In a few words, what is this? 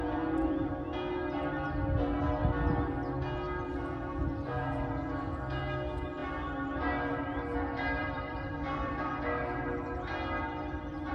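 church bell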